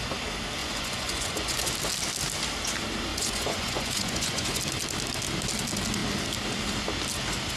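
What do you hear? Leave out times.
Gloved hands pressing loose brown sugar onto a honey-coated ham on a foil tray: scattered soft crackles and rustles over a steady background hiss.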